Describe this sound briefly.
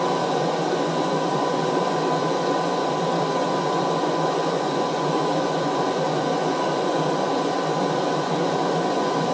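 Steady mechanical hum of a small machine, like a fan, with a constant whining tone.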